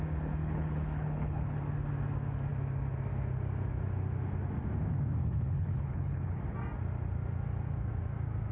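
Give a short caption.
Yamaha MX King 150 motorcycle's single-cylinder engine running steadily while riding along, mixed with road and wind noise.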